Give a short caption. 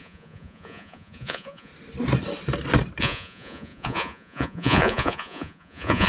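Irregular metal clanks, rattles and thunks of a floor jack and jack stand being handled and set under a car as it is raised.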